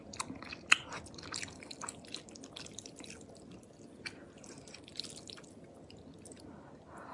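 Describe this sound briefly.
A person slurping thick noodles in black bean sauce and chewing them.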